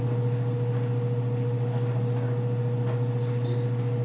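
Steady low hum with a constant higher tone above it, and a few faint clicks about a second apart near the start and once more past the middle.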